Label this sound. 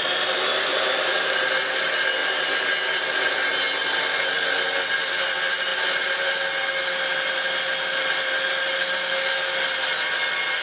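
circular saw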